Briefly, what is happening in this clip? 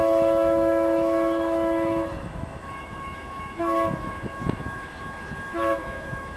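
Multi-chime air horn of an approaching BNSF freight locomotive, a Dash 8-40BW in the lead, sounding one long blast, two short blasts.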